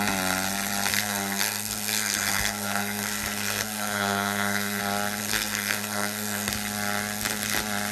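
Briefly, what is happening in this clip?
Pulse MIG welding arc of a YesWelder YWM 211P running a bead on aluminum at 88 amps and 16.5 volts, with 5356 wire under 100% argon.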